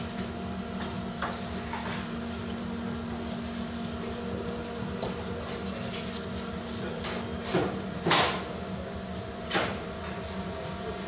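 Plastic knocks and scrapes as a round exhaust fan is worked by hand into a plastic ventilation pipe, with a few louder knocks in the last third. A steady hum runs underneath.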